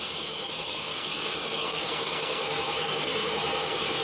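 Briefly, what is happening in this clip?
Band sawmill running steadily as its blade cuts lengthwise through a wet teak log.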